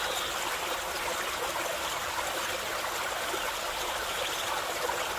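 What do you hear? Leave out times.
Stream babbling and rushing steadily over stones.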